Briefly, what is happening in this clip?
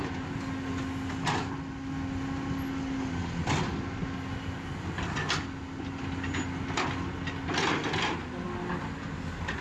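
Cat 320C hydraulic excavator's diesel engine running steadily as the machine digs.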